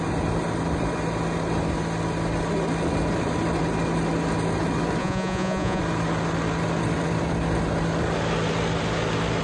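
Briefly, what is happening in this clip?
Piston engine and propeller of a bush plane flying low past the microphone: a steady drone mixed with wind buffeting the mic.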